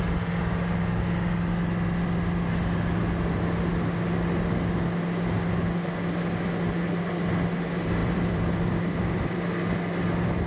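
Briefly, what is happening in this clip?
Cab interior of a military Humvee cruising at highway speed: its diesel V8 engine, drivetrain and tyres make a loud, steady drone with a constant low hum.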